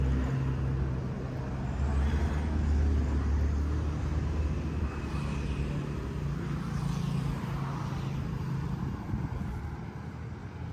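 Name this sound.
vehicle engine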